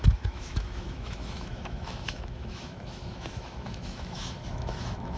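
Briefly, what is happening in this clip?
Four-week-old Rottweiler puppies suckling at their mother: scattered wet smacking clicks over rustling fur and soft muffled bumps close to the microphone.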